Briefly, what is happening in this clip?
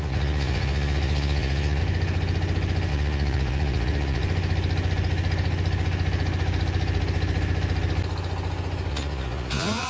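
A steady engine hum running evenly.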